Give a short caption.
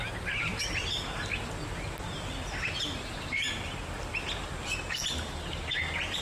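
Birds calling: many short, quick chirps and whistles, one after another, over a low steady rumble.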